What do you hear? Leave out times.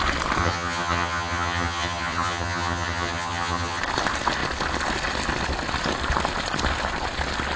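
Water gushing steadily from the open end of a PVC pipe fed from a raised drum and splashing onto the ground. A low, uneven rumble runs underneath, with a few louder bumps.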